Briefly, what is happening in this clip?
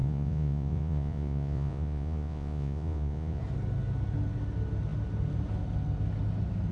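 Sailboat under way at sea.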